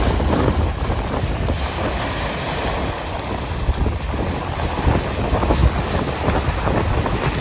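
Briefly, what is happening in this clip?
Wind gusting on the microphone over the wash of sea waves on the shore: a steady, rumbling rush that swells and eases.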